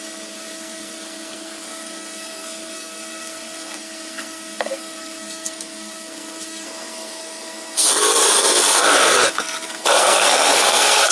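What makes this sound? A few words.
power drill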